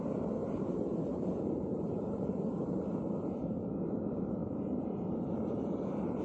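Gas-fired metal-melting furnace burner running at full flame, a steady, even rush of burning gas while aluminium melts in the crucible.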